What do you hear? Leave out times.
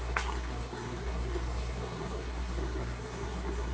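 Steady kitchen background: a low hum under the hiss and bubbling of food cooking on the stove.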